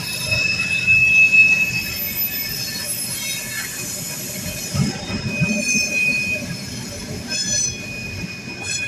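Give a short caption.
Norfolk Southern coal hopper cars rolling past on a curve, their steel wheels squealing against the rails in several shifting high-pitched tones over the low rumble of the wheels.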